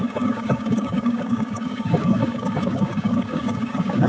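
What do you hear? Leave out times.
Wind buffeting the microphone while riding, a dense steady rush with fast flutter, over a steady engine hum.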